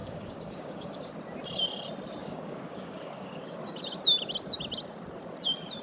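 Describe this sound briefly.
Wild songbirds singing, with repeated short high chirps and notes that drop in pitch, over a faint steady outdoor background.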